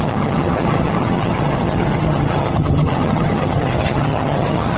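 Passenger train running along the track, heard from aboard: a steady, loud running noise of wheels on rails and the moving carriage.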